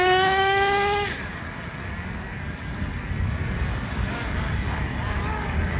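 Traxxas TRX 3.3 nitro engine in an RC truck, run up steadily under throttle as a break-in pass, its pitch climbing for about a second. It then falls away sharply, leaving only a faint engine sound over a low rumble.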